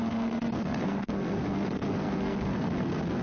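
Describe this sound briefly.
A 50 cc two-stroke sport motorcycle engine is heard from on board, cruising at low, steady revs with wind noise.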